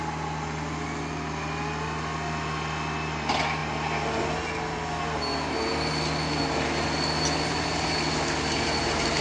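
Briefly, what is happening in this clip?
New Holland T7.185 tractor's diesel engine running steadily under load as it pulls a trailed compost spreader.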